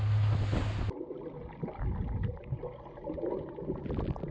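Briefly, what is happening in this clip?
Suzuki outboard motor running at speed with a steady low drone, over water rushing and splashing past the hull and wind on the microphone.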